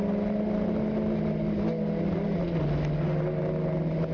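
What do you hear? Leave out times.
Citroën Saxo's standard engine, with a Pipercross air filter and a four-branch exhaust manifold, running hard at track speed, heard from inside the cabin. Its pitch drops and climbs again several times with gear changes and lifts off the throttle.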